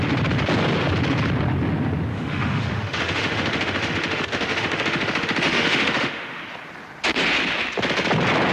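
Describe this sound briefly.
Sustained battle gunfire, with machine-gun fire in long continuous bursts.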